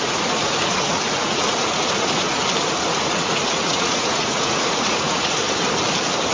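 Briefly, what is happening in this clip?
A steady, even hiss like rain, with no breaks or changes.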